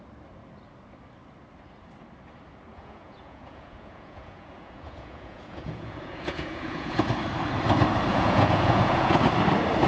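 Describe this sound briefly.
ScotRail class 158 diesel multiple unit passing at speed.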